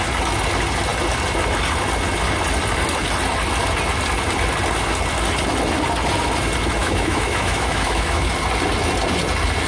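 Steady rush of running water, with a low rumble underneath.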